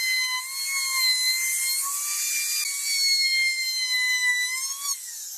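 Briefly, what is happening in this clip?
Electric router motor running at full speed with a steady high whine as it cuts into wood.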